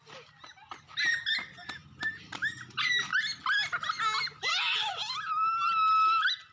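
Puppy whining and yelping in a string of short high-pitched cries, then one long, steady whine lasting over a second about four and a half seconds in, while it is held up by its front legs.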